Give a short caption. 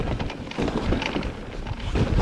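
Mountain bike riding down a rough trail: wind buffeting the microphone.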